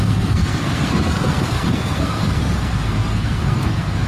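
Diesel engine of a 2007 Pierce Quantum fire engine running at low speed as it backs into its station bay, a steady low rumble.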